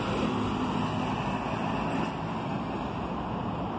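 Diesel coach bus driving past close by with a low, steady engine note and road noise. The engine sound weakens after about two seconds as the bus pulls away.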